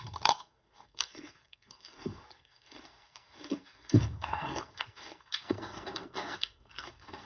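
Close-up chewing of a raw green vegetable: crisp crunching bites just after the start, then irregular wet chewing with another sharp crunch about three and a half seconds in.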